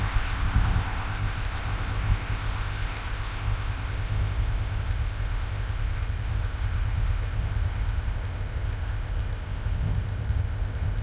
all the mornings of the ... - feb 6 2013 wed